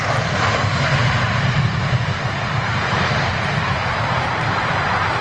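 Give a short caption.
Jet engines of an Airbus A320-family airliner running loud and steady as it rolls down the runway, a continuous roar with a low rumble underneath.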